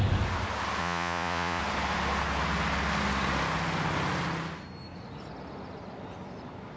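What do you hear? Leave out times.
Road vehicle sounds in three cut segments.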